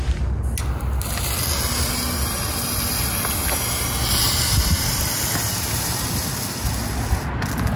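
Veline blue firework star composition burning with a steady hiss for about six seconds, then dying away as it burns out. A sharp click comes just before the hiss starts.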